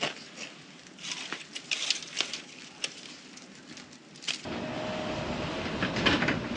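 Wood campfire crackling, with scattered sharp pops. About four and a half seconds in it cuts abruptly to a louder, steady rushing noise with a few knocks and clatters.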